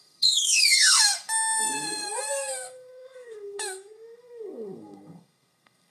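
Shih Tzu howling: a high cry that slides steeply down, then a long, held, wavering howl. A second, lower howl joins about two seconds in and sinks away just over five seconds in.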